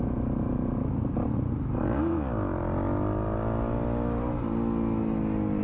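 Suzuki DR-Z400SM single-cylinder four-stroke engine running under way: steady at first, revved up and dropped back about one and a half seconds in, then pulling again with its pitch slowly easing lower.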